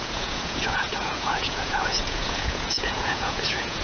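A man whispering in short, breathy phrases, with a brief low thump about halfway through.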